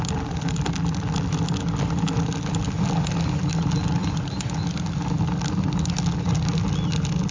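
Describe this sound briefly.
Wood fire burning in a rocket stove's firebox: a steady low rush of the draft with frequent sharp crackles and pops from the burning wood.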